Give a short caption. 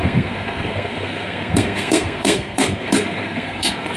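A metal spoon clinking and scraping against a stainless steel plate as noodles are scooped.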